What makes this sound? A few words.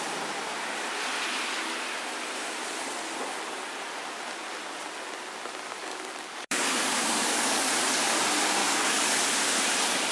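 rain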